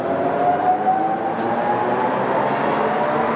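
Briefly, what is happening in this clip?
LeBlond 31 x 108 engine lathe running with its large face plate spinning, set to its 400 RPM top speed. A steady mechanical whine rises slowly in pitch throughout, as the heavy spindle winds up to speed.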